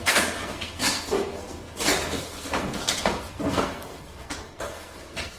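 Cardboard box being opened by hand: an irregular run of short scraping and rustling noises as the flaps and packing inside are pulled and pushed, about one or two a second.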